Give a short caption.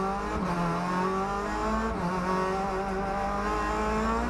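Rally car engine heard from inside the stripped, caged cabin, accelerating hard and shifting gear, its note climbing and dropping again and again.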